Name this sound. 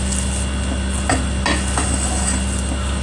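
wooden spoon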